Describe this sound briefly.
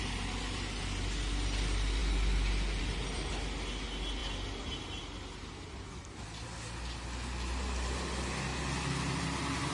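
Road traffic with heavy trucks driving past.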